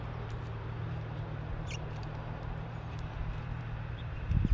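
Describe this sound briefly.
Mourning doves pecking seed from a tray feeder close to the microphone, faint light ticks over a steady low hum and noise.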